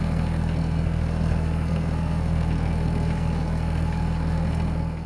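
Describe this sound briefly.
Compact tractor's three-cylinder diesel engine running steadily and loud while the front loader lifts a pallet of about 950 pounds of concrete bags.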